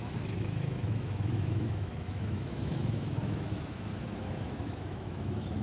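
Steady low rumble of city street traffic: passing cars and other motor vehicles.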